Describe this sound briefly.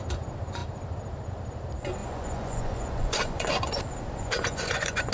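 Metal camp cookware clinking and knocking as an aluminium kettle is set on a gas-canister stove and its lid is handled.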